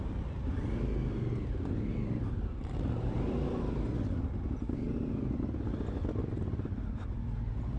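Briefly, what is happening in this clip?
Adventure motorcycle engine at low trail speed, the revs rising and falling over and over as the throttle is worked to get over fallen branches on the track.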